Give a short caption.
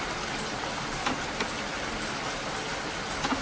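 Steady rain: a constant hiss with scattered sharper drop taps.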